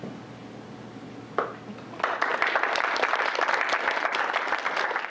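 Audience breaking into applause about one and a half seconds in, many hands clapping densely and steadily.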